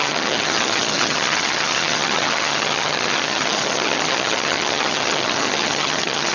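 Loud, steady rush of airflow buffeting the microphone in open-air flight under a weight-shift wing.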